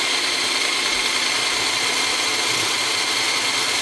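Electric hand blender (Faberlic Home) running steadily with its wire whisk attachment, beating eggs in a plastic beaker: an even motor whine with the whisk churning the liquid as it starts to foam.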